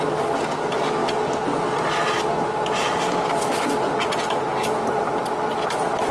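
Putty knife scraping and smoothing a thickened-epoxy fillet along the plywood joint at the base of a centerboard trunk, a few faint scrapes over a steady hum. A low rumble comes in near the end.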